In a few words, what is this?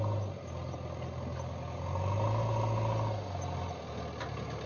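backhoe loader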